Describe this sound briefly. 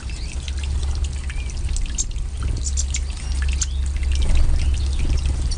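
Water trickling and splashing as European goldfinches of the large 'major' race bathe in a shallow pool, with short high chirps from the birds throughout.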